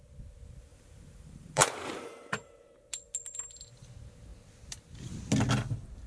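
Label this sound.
pistol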